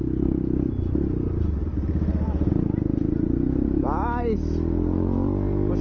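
Bajaj Pulsar RS 200's single-cylinder engine running steadily while cruising, heard from the rider's seat with wind noise over it. A short rising tone cuts in about four seconds in.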